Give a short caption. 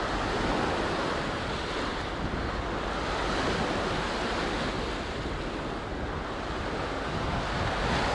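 Sea waves washing onto the beach.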